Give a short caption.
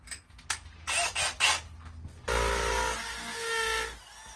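Cordless drill boring a small pilot hole through a stucco wall to find the wall stud. It runs in short trigger bursts.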